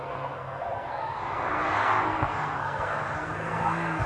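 BMW M3's twin-turbo straight-six engine running at high revs on a race track: a steady engine note with a few short breaks, and a rush of noise that swells about halfway through as the car goes by.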